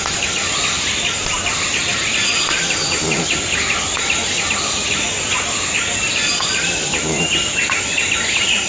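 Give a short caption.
Outdoor ambience: a steady high insect drone, with birds calling on and off and a few sharp clicks and knocks.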